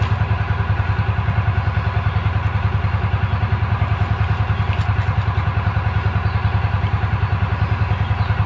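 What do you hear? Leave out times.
Diesel engine of a rice-field irrigation pump running steadily, with an even, fast chugging pulse.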